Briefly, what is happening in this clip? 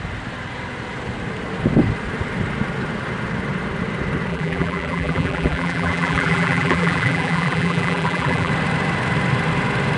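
A warm Toyota Tacoma pickup engine idling steadily under the open hood.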